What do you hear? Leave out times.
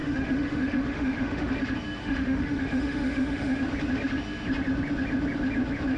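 Creality K1C 3D printer printing at high speed: a steady mechanical drone and whine as the print head sweeps back and forth.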